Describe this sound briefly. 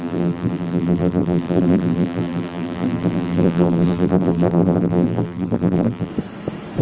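Wind buffeting the microphone of a camera held at the side of a moving car, a low, gusting rush that swells and dips.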